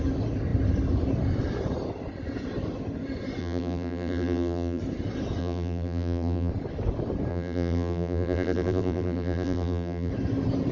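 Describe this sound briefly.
Freight cars of a CSX double-stack intermodal train rolling past close by, a steady rumble and clatter of steel wheels on the rails.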